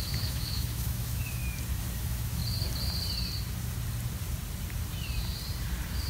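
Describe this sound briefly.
Outdoor park ambience: birds calling.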